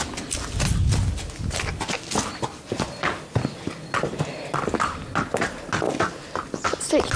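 Horse's hooves clip-clopping at a walk on brick paving, a string of irregular sharp knocks. A low rumble comes in near the end.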